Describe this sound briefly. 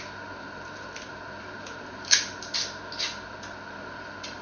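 Small kitchen knife cutting pieces off food held in the hand over a steel pot.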